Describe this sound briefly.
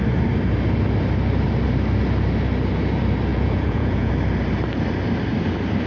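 Cabin noise inside a passenger van: engine and road rumble while moving.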